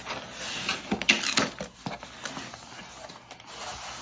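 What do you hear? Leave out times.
Cardboard shipping box being opened by hand: its flaps are pried up and folded back.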